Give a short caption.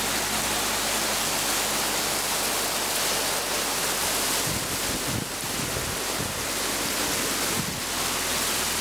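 Flat-bottomed swamp boat running steadily at speed, its engine a constant low drone under loud wind on the microphone and water rushing and spraying off the hull.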